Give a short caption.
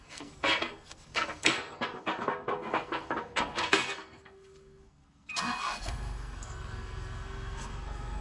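Steel fork extensions clanking against the forks of a Clark forklift as they are fitted.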